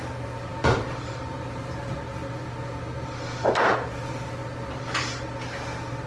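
Sharp knocks from someone cleaning in a bathtub: one about half a second in, a louder clunk about three and a half seconds in, and a faint tap after it, over a steady low hum.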